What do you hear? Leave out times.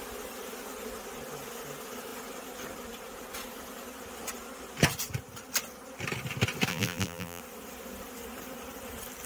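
A mass of honeybees buzzing steadily in a dense swarm. A few sharp knocks cut through.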